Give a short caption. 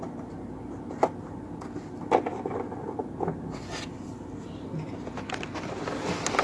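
Handling noise.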